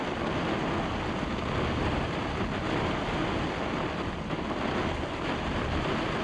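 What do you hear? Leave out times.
Microburst storm wind blowing hard across a sailboat's cockpit, buffeting the microphone, with rushing waves, steady throughout.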